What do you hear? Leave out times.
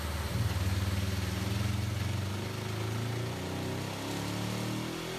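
Laverda 750S Formula parallel-twin motorcycle engine on a roller dyno. It runs steadily at low revs.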